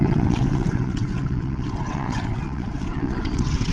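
Helicopter flying over the sea, its rotors heard as a fast, steady beating. It eases off a little toward the middle and builds again near the end, with wind and light surf behind it.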